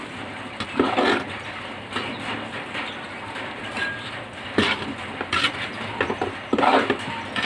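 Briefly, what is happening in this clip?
Irregular bursts of rustling and scraping from soil and a woven plastic sack as a bottle bamboo stem is handled and pressed into the potting mix, over a steady background hiss.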